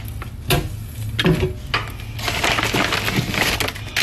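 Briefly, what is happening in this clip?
Frozen chicken wings being set one after another into an air fryer's basket: irregular sharp knocks and clacks of the wings against the basket grate, over a low steady hum.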